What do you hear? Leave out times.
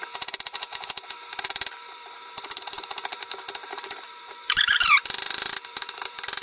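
Chef's knife rapidly chopping an onion on a wooden cutting board.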